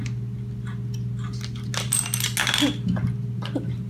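Small hard objects clicking and clattering against a tabletop, a short burst of clicks about two seconds in, over a low steady hum.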